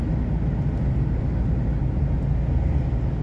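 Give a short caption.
Steady low drone of a truck's engine and tyres on the highway, heard inside the cab.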